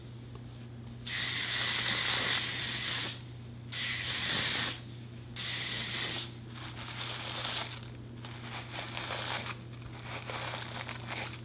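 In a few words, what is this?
hairspray can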